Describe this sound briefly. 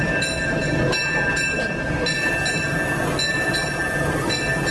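Disneyland Railroad narrow-gauge steam locomotive running, heard from inside its cab: a steady rumble with a regular light clatter and a steady high hiss.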